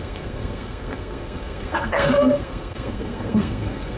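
A hushed auditorium with faint room tone, broken about two seconds in by a single short cough from the audience.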